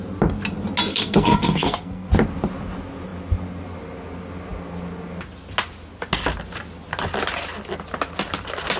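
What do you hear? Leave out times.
Spoon and ingredient containers being handled over a stainless steel mixing bowl as sugar and salt are spooned in: irregular clinks, taps and scrapes of utensil on metal and container, with short rustles.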